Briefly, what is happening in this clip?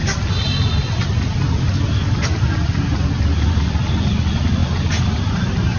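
Steady low outdoor rumble.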